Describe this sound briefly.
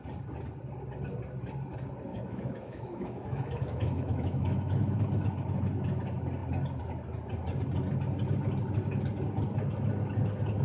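Vehicle engine running, heard from inside the cockpit, its level swelling and easing as the revs change.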